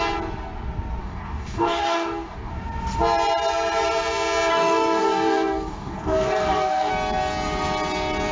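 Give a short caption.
CSX freight locomotive's air horn sounding a chord for a grade crossing.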